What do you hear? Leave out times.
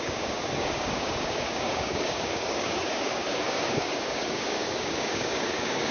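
Fast mountain river rushing over rocks in white-water rapids, a steady, unbroken wash of water noise.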